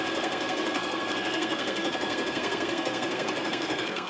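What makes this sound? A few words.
sewing machine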